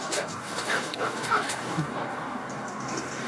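German Shepherd dog panting, with a few light clicks and knocks.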